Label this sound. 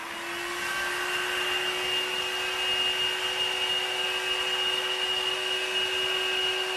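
electric motor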